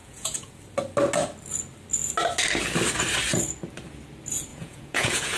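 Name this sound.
pouring and stirring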